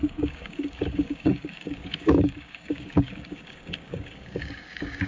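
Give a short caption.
Underwater noise picked up through a waterproof camera housing: a dense crackle of clicks and knocks over muffled water movement, with heavy low rushes of water against the housing.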